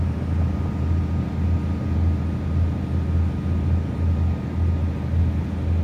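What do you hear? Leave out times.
Ship's engine running with a steady deep hum, heard on deck, over the rush of the churning wake and wind on the microphone.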